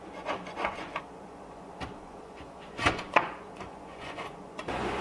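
Metal putty knife scraping and tapping against ceramic subway tiles, prying out tile mortar that has hardened in the joints: a few short scrapes, the sharpest two close together just past the middle. Near the end a steady rough rasping noise takes over.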